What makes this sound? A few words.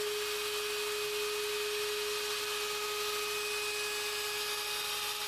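CNC router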